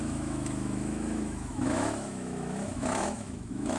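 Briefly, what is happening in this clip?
Can-Am Outlander 800R ATV's Rotax V-twin engine, breathing through an HMF slip-on exhaust, being ridden hard: the engine note rises and falls again and again with the throttle.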